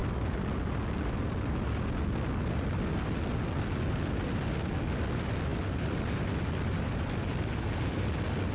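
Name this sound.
car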